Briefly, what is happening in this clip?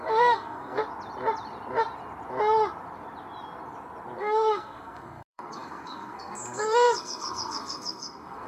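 Canada geese honking.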